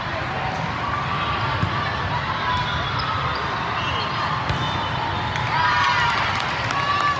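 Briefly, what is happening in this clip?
Steady din of a large hall full of volleyball games and spectators.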